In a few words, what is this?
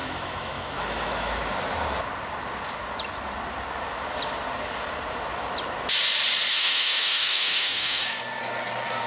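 espresso machine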